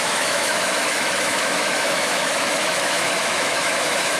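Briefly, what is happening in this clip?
Kubota DC108X rice combine harvester cutting and threshing standing rice. Its 3800 cc Kubota diesel runs under load beneath a steady mechanical clatter from the harvesting gear.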